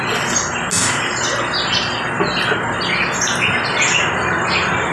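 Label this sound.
cutlery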